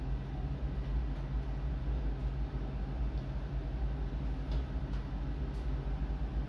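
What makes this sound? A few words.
machinery rumble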